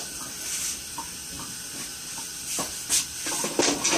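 A few light clicks and knocks of kitchen handling over a faint steady hiss, the loudest knock coming a little before the end.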